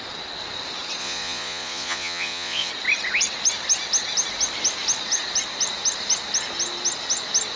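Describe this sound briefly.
Outdoor bush ambience: a steady high-pitched insect drone throughout.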